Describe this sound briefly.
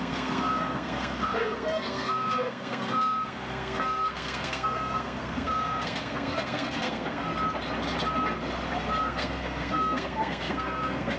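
Volvo EC210BLC crawler excavator's diesel engine running steadily.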